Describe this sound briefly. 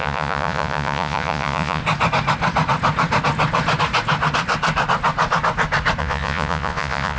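Steam locomotive exhaust beating in a fast, even rhythm.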